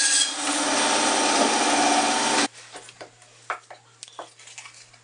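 Grizzly G0803 9-inch benchtop band saw running and ripping through a thick walnut block, a steady loud sawing rasp with a few fixed tones that cuts off abruptly about two and a half seconds in. After it, the cut walnut pieces are handled, with quiet rubbing and light taps over a low hum.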